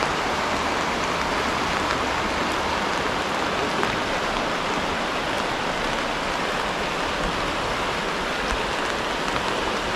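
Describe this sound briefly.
Steady rush of the Azusa River running over its gravel bed, mixed with falling rain: an even, unbroken hiss of water.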